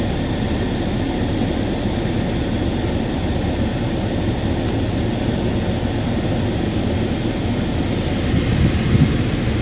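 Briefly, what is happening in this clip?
Steady low drone of background noise.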